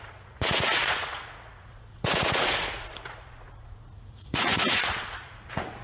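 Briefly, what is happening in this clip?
Gunfire: about a dozen separate shots and short bursts of rapid automatic fire, each with an echoing tail.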